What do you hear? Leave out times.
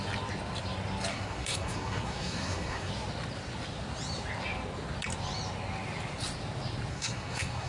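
Eating sounds.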